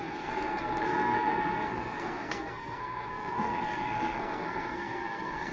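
AM radio receiver playing an Emergency Alert System broadcast for a severe thunderstorm warning: a steady mid-pitched alert tone through heavy static hiss, cutting off near the end.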